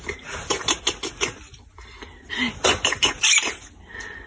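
Cloth bedding in a quaker parrot's shelf nest rustling and scratching as it is handled, in a run of quick soft clicks, with a louder flurry of scratches near the middle.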